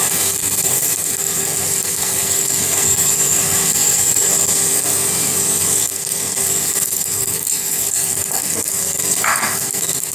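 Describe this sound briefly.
A stuffed paratha frying in oil on a hot iron tawa, sizzling and crackling steadily, with a metal spoon scraping and tapping on it as oil is spread over the top.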